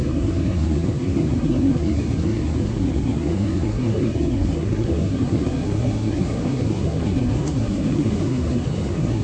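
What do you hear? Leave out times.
Steady roar inside a jet airliner's cabin in flight, engine and airflow noise heard from a window seat beside the engine, with a steady low hum running through it.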